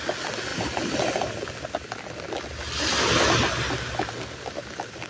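Raindrops pattering on cloth draped over the camera: many small scattered taps over a low rumble, with a brief louder rush of hiss about three seconds in.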